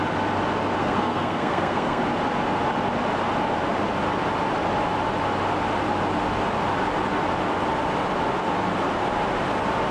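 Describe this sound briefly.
Madrid Metro train standing at the platform, its equipment running with a loud, steady hum and a constant whine.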